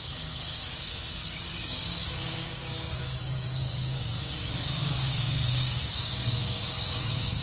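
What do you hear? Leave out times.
Syma X5UW quadcopter's small motors and propellers whining steadily at a high pitch as it hovers, the pitch drifting up and down.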